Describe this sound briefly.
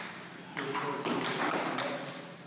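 Table tennis ball clicking off bats and table during rallies.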